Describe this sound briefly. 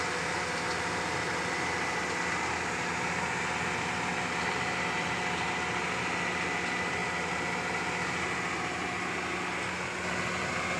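Heavy construction machinery's engine running steadily, with a steady high-pitched whine over the engine noise.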